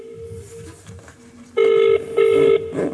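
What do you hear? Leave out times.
Telephone ringing tone heard down the line, the British double ring.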